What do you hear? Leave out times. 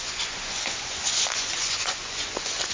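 Leather Sperry Top-Sider boat shoes rubbing and scuffing as a foot works in them.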